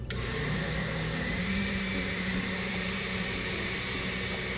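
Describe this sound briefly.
Vehicle engine and road noise.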